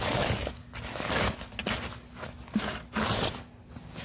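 Nylon rucksack fabric rustling as a hand opens the pack's drawstring top and rummages inside, in several short bursts, with one sharp click near the middle.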